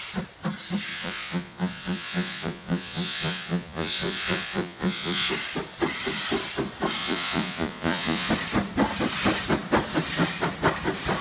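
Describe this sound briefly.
Ivatt Class 2 2-6-2 tank locomotive No. 41298 pulling away with a train of carriages. Its exhaust chuffs start as a slow beat and quicken to a rapid one as it gathers speed. The chuffs are loudest as it passes and fade as it draws away.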